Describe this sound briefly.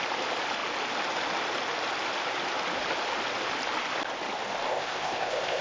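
Spring-fed stream running over rocks in small cascades: a steady, continuous rush of water.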